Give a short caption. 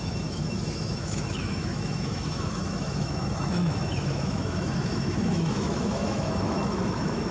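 Steady low outdoor rumble with a faint, steady high-pitched whine over it, and a few brief high chirps.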